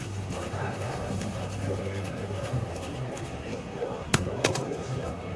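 Cocktail shaker being dry-shaken without ice, the egg-white mixture sloshing inside the metal tin. Two sharp clicks come near the end, about half a second apart.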